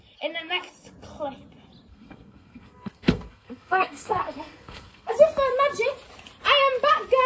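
Children's voices and laughter, with a single sharp thump about three seconds in and a loud, drawn-out shout near the end.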